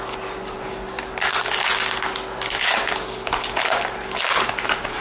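A baseball card pack wrapper being torn open and crinkled by hand: a run of sharp crinkling rips, about five, starting about one and a half seconds in.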